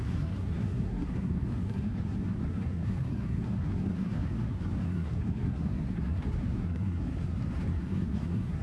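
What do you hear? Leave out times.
Boeing 787-8 airliner's GEnx jet engines and airflow heard from inside the passenger cabin: a steady, even, low drone with no change in pitch or loudness.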